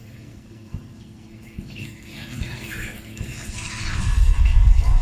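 Water poured onto raw vegetables in an aluminium pressure cooker. It starts about one and a half seconds in and grows louder, with a low rumble under it near the end.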